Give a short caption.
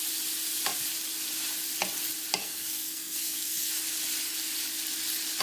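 Shredded cabbage, carrots and broccoli sizzling in a frying pan with a steady hiss while being stirred with a wooden spoon. Scattered sharp clicks and knocks of the spoon against the pan sound through it, over a steady low hum.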